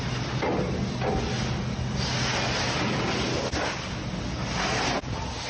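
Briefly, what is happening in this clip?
Sheet-metal hand brake being worked on a galvanized duct panel: three sharp metal clanks over steady shop noise with a low hum.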